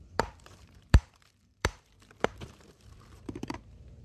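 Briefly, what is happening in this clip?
A hand tool tapping and chipping at a stone boulder.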